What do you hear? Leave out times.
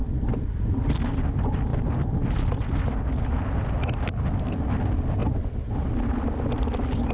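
Wind buffeting an action camera's microphone on a moving mountain bike: a steady low rumble broken by scattered short clicks and knocks.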